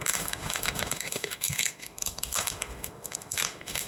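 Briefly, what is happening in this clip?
Clear plastic photocard sleeves being handled: irregular crinkling and rustling, with sharp clicks and taps as cards are shuffled and set down.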